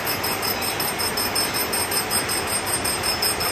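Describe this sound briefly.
Toolpost grinder mounted on a lathe grinding a large rotating steel roll: a steady grinding hiss over the running lathe and grinder motor, with steady high whining tones that pulse rapidly.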